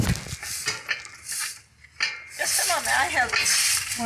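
Knocks and rattles from a metal mesh utility trailer as a raised garden bed is shifted on it, followed by repeated scraping strokes of a broom sweeping pavement.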